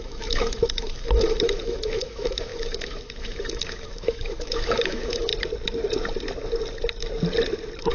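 Underwater sound picked up through an action camera's sealed waterproof housing: muffled water movement with scattered sharp clicks and a steady faint hum.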